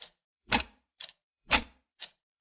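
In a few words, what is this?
clock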